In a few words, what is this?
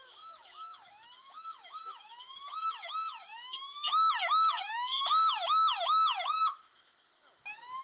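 police siren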